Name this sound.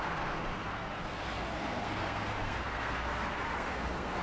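siren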